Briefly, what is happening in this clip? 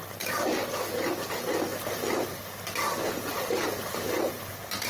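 Metal spoon stirring and scraping boneless chicken and spices around a metal karahi as they fry in a sizzling gravy.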